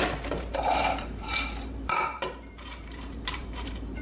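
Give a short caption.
Dry potpourri of dried leaves, small pine cones and wood pieces rattling and rustling as it is poured out of a glass jar into a shallow glass bowl, with light clinks of glass.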